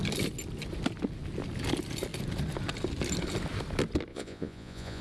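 Irregular clicking and clattering of tools and lures as a hand rummages through an open plastic tackle tray.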